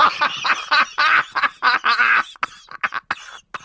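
A person laughing hard: a run of high, wavering laughs that breaks up into short, breathy laughs over the second half.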